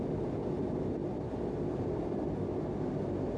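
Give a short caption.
De Havilland Canada Dash 8-100's turboprop engines and propellers droning steadily, heard from inside the passenger cabin.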